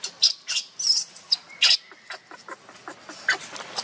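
Baby monkey squeaking: a run of short, high-pitched squeaks in quick succession, with one longer wavering squeal about a second in.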